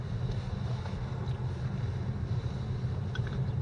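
Steady low rumble of a car driving along a street, the engine and tyre noise heard from inside the cabin.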